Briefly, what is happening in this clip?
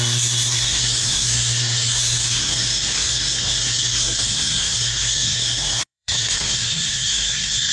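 Steady high-pitched drone of forest insects.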